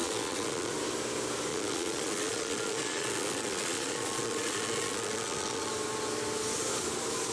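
Electric potter's wheel running with a steady motor hum and buzz as it spins a large stoneware pot.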